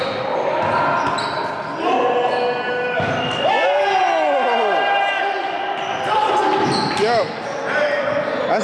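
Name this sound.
basketball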